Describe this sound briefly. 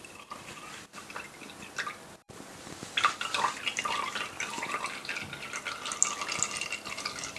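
Apple juice dripping and trickling from a mesh strainer into a bowl, faint, with small irregular clicks.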